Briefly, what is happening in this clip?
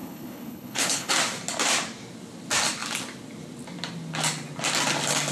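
Facial tissues and their cardboard box rustling and crinkling as a baby pulls and handles them, in several short bursts with quiet gaps between.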